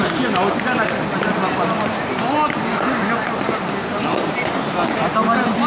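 Many men's voices talking and calling over one another at a distance, no single speaker clear, with a few sharp clicks scattered through.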